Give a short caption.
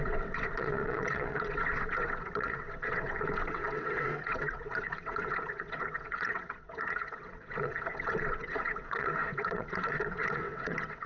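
Water splashing and gurgling along the hull of a Laser sailing dinghy under way, with many small knocks and clicks from the boat.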